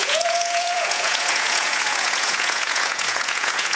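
Audience applause, a dense steady clapping from a hall full of people. In the first two seconds one long rising call, a single held tone, rides over the clapping.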